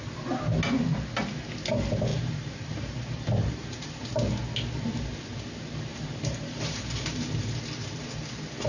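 Zucchini fritters sizzling as they fry in hot oil, with several sharp knocks scattered through.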